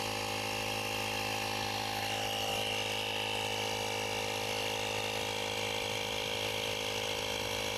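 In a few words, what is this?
air compressor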